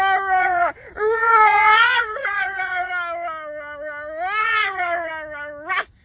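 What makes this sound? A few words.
wailing cries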